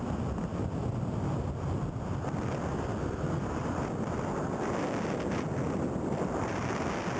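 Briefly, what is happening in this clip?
Wind rushing over the microphone and skis hissing and scraping over packed snow during a downhill run.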